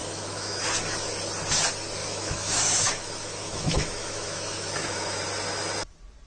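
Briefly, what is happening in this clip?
Vacuum cleaner running steadily while it cleans a dusty air filter, with a few brief louder surges of suction.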